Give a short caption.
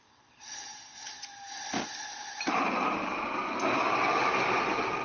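Propane weed torch being lit.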